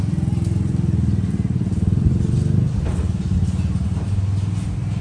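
A small motor vehicle's engine running close by with a steady low drone that swells a little midway, then eases. Faint light clicks sound over it.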